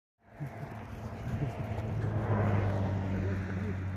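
Grass and leafy brush rustling and brushing past as someone pushes through thick vegetation, over a steady low hum. The sound cuts in suddenly about half a second in.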